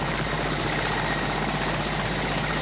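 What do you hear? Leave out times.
Transport helicopter running steadily on the ground: a constant whine over an even drone, with no change in pitch or level.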